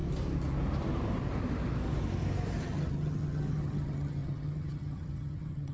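An engine running close by, a loud low rumble that slowly fades over the last few seconds.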